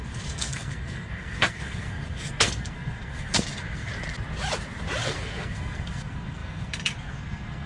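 Folding camp chair being set up and sat in: fabric rustling and a few sharp clicks and knocks from the frame, over a steady low rumble.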